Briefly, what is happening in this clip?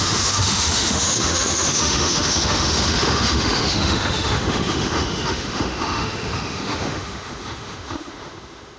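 Turbocharged longtail riverboat engine running at speed.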